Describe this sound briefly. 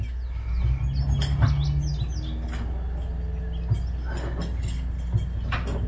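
Hydraulic floor jack being pumped by its long handle: scattered clicks and creaks from the handle and pump.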